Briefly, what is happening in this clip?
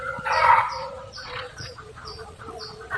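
Red junglefowl cackling.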